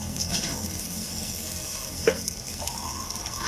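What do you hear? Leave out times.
Pork and pork skin sizzling on a grill grate over an open fire, with a few sharp clicks of metal tongs against the grate.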